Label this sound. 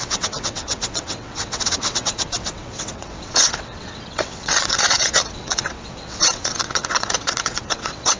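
scraping tool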